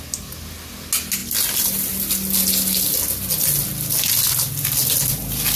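Water spraying and splashing onto the leaves of a potted plant: a crackling hiss of droplets that starts about a second in and grows louder. A low steady hum runs underneath.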